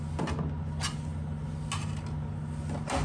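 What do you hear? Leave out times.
Steel ruler and marker clicking and tapping against a thin aluminium fuselage skin as a hole centre is laid out: a handful of sharp clicks.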